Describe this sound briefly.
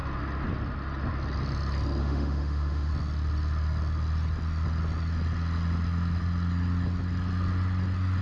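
Renault Super 5 GTS four-cylinder engine heard from behind the car through its exhaust, with the intermediate silencer removed and replaced by a plain tube. The engine note rises slowly as the car pulls.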